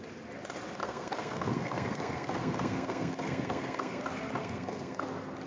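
Audience applauding: a dense patter of many hands clapping that swells about half a second in and holds steady.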